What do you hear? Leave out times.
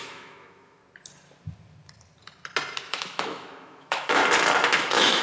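Tape pulled off a roll in long crackling rips as it is wound around a bound figure's ankles.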